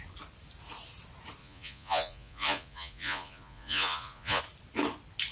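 Close crunchy chewing of raw vegetables, a crisp bite about one and a half seconds in followed by steady chews at roughly two a second.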